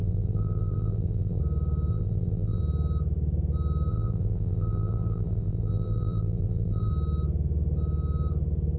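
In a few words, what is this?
backup alarm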